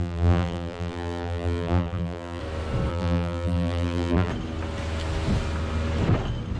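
A small open boat's engine running steadily at speed, its pitch dipping slightly now and then, while the hull slaps into waves in rough, stormy sea and throws spray every second or two.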